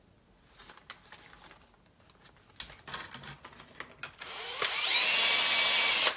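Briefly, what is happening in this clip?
Scattered clicks and rustles as plastic parts and plush fur of a toy are handled.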